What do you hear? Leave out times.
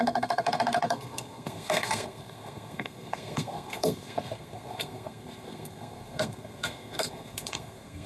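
Scraping of hard PVC plastic as the edge of a small drilled hole in the pipe wall is cut into a chamfer.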